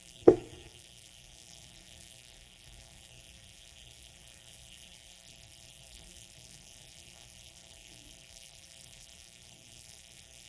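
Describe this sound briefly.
Steady electrical mains hum.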